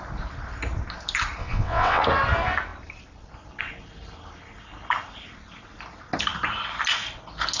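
Close-up drinking from a small clay cup: a wet sip and swallow about one and a half seconds in, followed by several short, sharp wet mouth clicks and smacks.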